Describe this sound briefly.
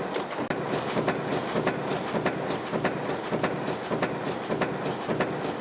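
National Machinery 1/4-inch (6 mm) five-station cold nut former running: a loud, steady, fast clatter of repeated forging strokes as steel wire is fed in and pressed into nuts.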